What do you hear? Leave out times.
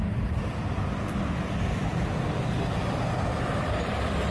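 Street traffic: a motor vehicle passes.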